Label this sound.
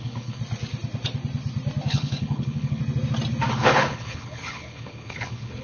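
motorcycle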